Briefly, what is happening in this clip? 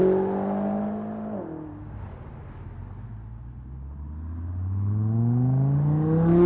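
Cars accelerating hard past one after another, about five in turn, each engine revving up in pitch through a gear or two, swelling loud as it passes and fading away.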